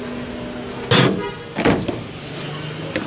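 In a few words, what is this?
knocks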